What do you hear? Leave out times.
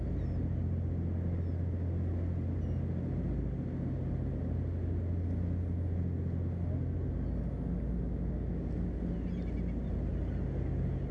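Charter fishing boat's engine running steadily under way, a loud, even low drone mixed with the rush of wind and water past the hull.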